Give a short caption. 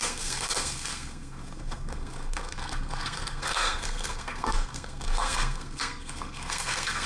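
Plastic wrapping and card packs of a Panini Prizm basketball blaster box crinkling and tearing as it is opened, with scattered short rustles and clicks of cardboard and cards.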